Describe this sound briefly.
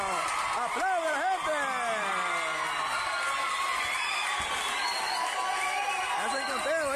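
Ringside spectators at an amateur boxing bout shouting and cheering, with several long, drawn-out shouts that fall in pitch over a steady crowd din.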